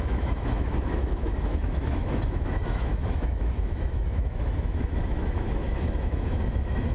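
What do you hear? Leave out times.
Freight cars of a long train rolling past on steel rails: a steady, unbroken rumble and rattle of wheels on the track, with some clickety-clack.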